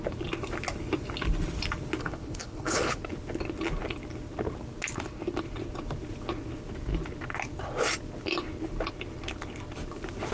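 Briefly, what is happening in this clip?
Close-miked chewing of a Magnum double sea salt caramel ice cream bar, its chocolate shell crunching in irregular, crisp crackles along with wet mouth sounds.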